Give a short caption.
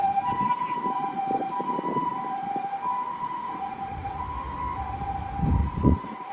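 Two-tone emergency-vehicle siren switching back and forth between a high note and a lower note in an even rhythm.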